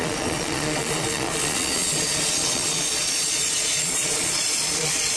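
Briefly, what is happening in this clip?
Loaded iron-ore gondola wagons of a freight train rolling past, a steady rumble and clatter of steel wheels on the rails with wheel squeal on top.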